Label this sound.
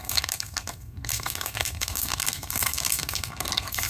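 condom wrapper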